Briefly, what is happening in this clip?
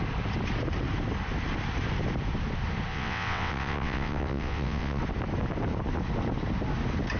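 Steady wind rush on an action camera's microphone, with tyre and road rumble, on a road bike riding at about 30 mph in a racing bunch.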